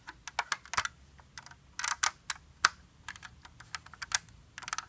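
Plastic Lego bricks clicking and knocking as they are handled and pressed into place, an irregular run of small sharp clicks with one louder click near the middle.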